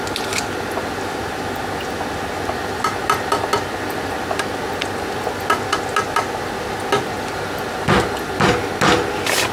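Fingertip tapping on the glass wall of a small aquarium: two quick runs of four sharp taps, a single tap, then three heavier knocks near the end, over a steady background hum.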